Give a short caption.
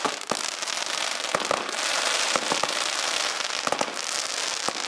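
Fireworks.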